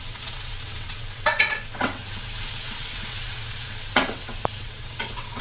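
Chopped onion sizzling in hot ghee in a nonstick frying pan, with a spatula stirring and scraping against the pan several times.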